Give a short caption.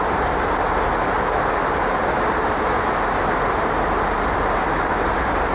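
Steady, even background noise of an outdoor railway station, with no distinct events, as an Irish Rail 8100 class DART electric multiple unit approaches from a distance.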